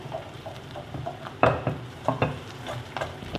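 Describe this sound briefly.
Crushed ginger and garlic sizzling in a little oil in a metal kadai, while a slotted metal spatula stirs them briskly, scraping and knocking against the pan.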